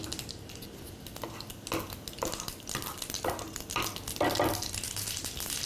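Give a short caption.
Mustard seeds sizzling in hot oil in a nonstick frying pan while being stirred with a wooden spatula.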